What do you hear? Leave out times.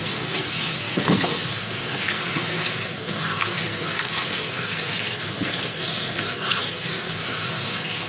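Kitchen tap water running into a plastic colander of lettuce and sliced onion in a stainless steel sink while a hand stirs the leaves.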